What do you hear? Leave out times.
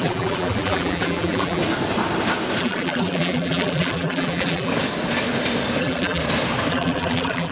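DRS Class 37 diesel locomotive's English Electric engine running with a deep steady note as the train moves off, with wheels clicking over the points. The sound eases off gradually as the train pulls away.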